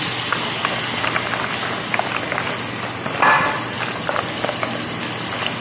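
A slotted spoon stirring cooked penne coated in a mayonnaise-based deviled egg filling in a bowl: a steady wet mixing noise with small clicks of the spoon against the bowl, and one louder knock about halfway through.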